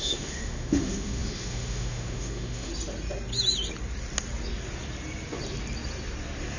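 Two short, high, wavering bird chirps, about a second and about three seconds in, over a steady low hum, with a single sharp click about four seconds in.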